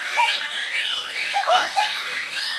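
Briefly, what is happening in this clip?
Several caged white-rumped shamas singing over one another, a dense run of chirps, chatter and arched whistles.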